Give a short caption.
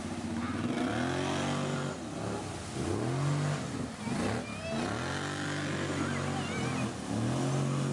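Kawasaki Brute Force ATV engine revving up and down over and over as it drives through a creek, with water splashing and spraying off the tyres.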